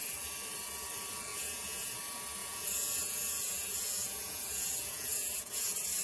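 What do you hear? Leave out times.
Electric hair clippers running steadily while being passed through hair.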